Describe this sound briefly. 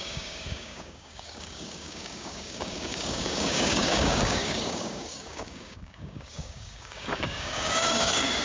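The electric motor and gears of an FTX Carnage RC truck whine up and down in pitch as it drives.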